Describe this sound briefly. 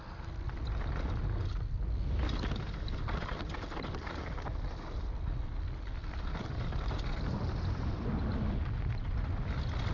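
Wind rushing and buffeting over an action camera's microphone as a mountain bike rolls down a dirt trail, mixed with tyre noise on the dirt and occasional knocks and rattles from the bike over bumps.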